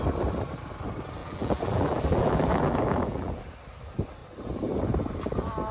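Wind buffeting the microphone of a camera carried in a moving vehicle: a loud, rough rushing rumble that eases briefly about three and a half seconds in.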